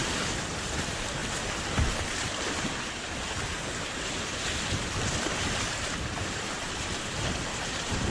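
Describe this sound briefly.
Rushing whitewater of the river Mur churning around a whitewater kayak in rapids, a steady loud roar of water with brief low splashes and thumps now and then.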